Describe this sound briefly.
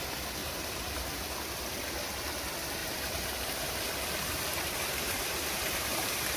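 Steady rush of flowing stream water over rocks, slowly growing louder.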